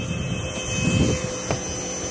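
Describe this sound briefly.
High, steady whine of a small RC jet's 30 mm electric ducted fan, a thin tone with several higher overtones, as the model passes low.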